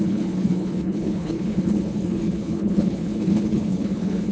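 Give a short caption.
Gravity-feed spray gun hissing as it sprays paint.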